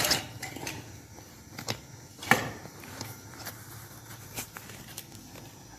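A few faint clicks and knocks of metal engine parts being handled at an open motorcycle cylinder head during reassembly. The loudest knock comes about two and a half seconds in.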